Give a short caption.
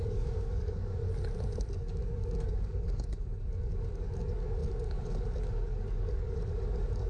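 Wind buffeting the microphone of a bicycle-mounted action camera at racing speed: a loud, steady low rumble, with a few sharp clicks along the way.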